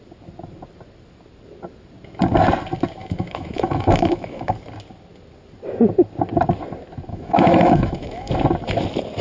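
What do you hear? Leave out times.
Rustling and scuffing picked up by a rifle-mounted camera as the player moves through forest undergrowth.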